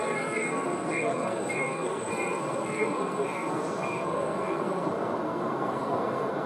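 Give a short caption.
Model diesel freight train running along the layout, over a steady hubbub of voices in the exhibition hall.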